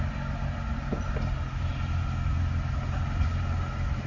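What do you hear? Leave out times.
Jeep Gladiator's engine running low and steady as the truck crawls slowly down a rock ledge.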